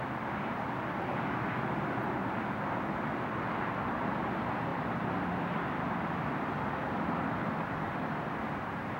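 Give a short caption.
Steady distant drone of aircraft: a faint low hum over an even outdoor rush of noise.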